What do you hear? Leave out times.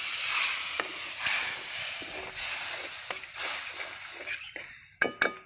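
Spatula scraping and stirring snails frying in a steel kadai.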